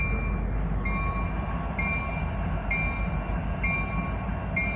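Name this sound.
crossing bell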